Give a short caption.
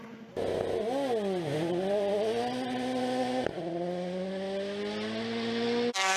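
WRC Rally1 cars' turbocharged engines at high revs passing on a gravel stage in several separate runs, the engine note dropping and climbing sharply with throttle and gear changes.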